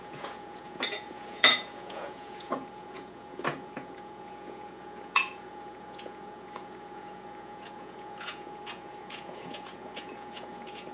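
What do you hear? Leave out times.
Forks clinking and scraping against ceramic bowls as two people eat, in scattered clicks.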